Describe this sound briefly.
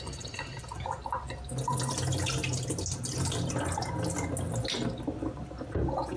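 Water splashing and dripping in a kitchen sink as a large plastic bowl is rinsed and tipped.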